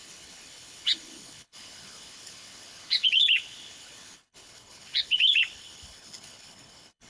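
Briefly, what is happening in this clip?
A small bird chirping.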